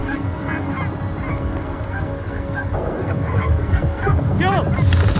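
Canada geese honking: many short honks overlapping, growing louder towards the end, with a brief rush of noise near the end.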